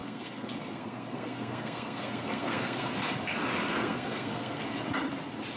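Steady, noisy background of a crowded courtroom, with no clear speech and a few faint clicks or knocks.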